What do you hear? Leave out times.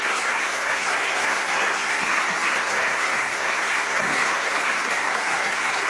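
Steady, sustained applause from a crowd of people clapping.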